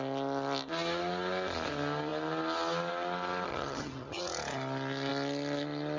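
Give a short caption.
Audi A4 B9 with an Armytrix aftermarket exhaust: the engine idles.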